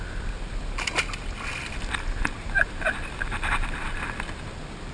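A cluster of knocks and rattles from gear being handled in a small jon boat, over a low steady hum.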